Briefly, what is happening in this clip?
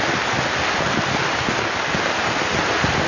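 Heavy rain falling steadily, its drops striking a taut nylon tarp in a dense crackle.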